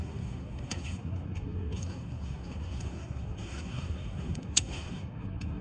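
Garden snips cutting plant stems: two sharp snips about four seconds apart, over a steady low city rumble.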